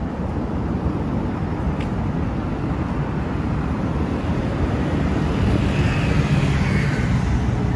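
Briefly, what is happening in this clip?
City road traffic: a steady hum of cars on a multi-lane street.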